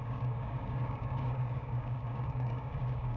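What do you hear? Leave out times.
Wind and road noise on a bike-mounted action camera's microphone while riding: a steady, loud low rumble.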